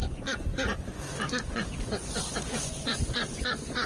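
A flock of ducks quacking, a rapid run of short calls several times a second, over low wind noise.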